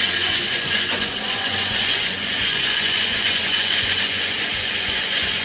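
Electric countertop blender running steadily, blending an avocado shake.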